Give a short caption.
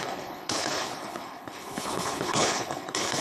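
Aerial firework shells bursting in a rapid, continuous string.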